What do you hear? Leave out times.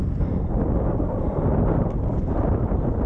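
Heavy wind rushing over the microphone of a camera on a Norco Aurum downhill mountain bike at speed, with tyre noise on the dirt trail. There are occasional sharp clatters from the bike over rough ground.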